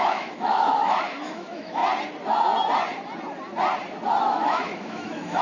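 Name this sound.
crowd voices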